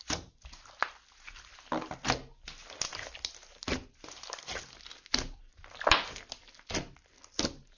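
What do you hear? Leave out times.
Hands squeezing, stretching and poking a large blob of clear slime with gold glitter mixed in: an irregular run of sticky squelches, crackles and sharp pops as trapped air bursts through the slime.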